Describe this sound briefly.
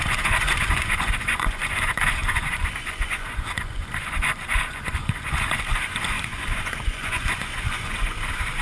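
Mountain bike ridden fast over dirt singletrack: a steady rush of tyre and wind noise, with frequent clicks and rattles from the bike over bumps and a few louder knocks.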